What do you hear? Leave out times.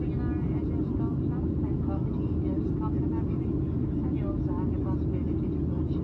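Steady, loud cabin noise of a Boeing 737-700 in flight, its engine and airflow roar heard from a window seat over the wing. Faint people's voices carry on underneath throughout.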